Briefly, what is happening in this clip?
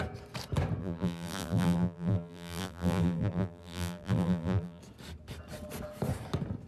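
An adjustable wrench clicking and clinking on a threaded steel nipple in a water heater's cold-water inlet as it is repositioned and turned a little at a time.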